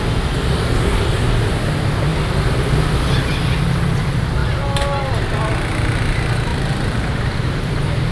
Songjiang St., Banqiao Dist., New Taipei City - At the junction
At the junction, Cries of street vendors, traffic sound
New Taipei City, Taiwan